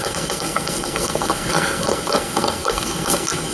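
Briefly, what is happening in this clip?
Small screwdriver turning in the battery-cover screw of a plastic multimeter case.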